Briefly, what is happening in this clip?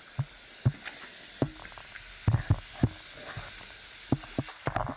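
Soap foam fizzing with a steady crackling hiss, broken by irregular wet knocks and sloshes as shoes and objects shift in the sudsy water.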